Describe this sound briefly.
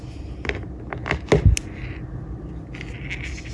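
Fingers handling monofilament fishing line while tying it to a small hook: a few sharp clicks.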